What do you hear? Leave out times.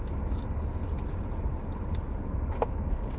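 Close-up eating sounds of people chewing burgers and handling food and wrappers, with scattered small crackles and clicks over a steady low rumble inside a car cabin.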